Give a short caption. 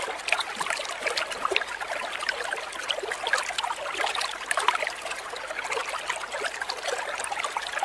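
Water trickling and splashing steadily, a dense patter of small drips and splashes.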